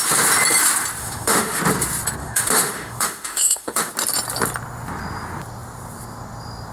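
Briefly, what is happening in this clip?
An RCA tube television being smashed, with repeated blows crunching and shattering its glass and shards clinking.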